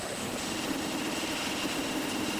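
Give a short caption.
Metal lathe running with a steady high whine while its cutting tool turns a spinning workpiece.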